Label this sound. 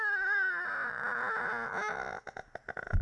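baby wail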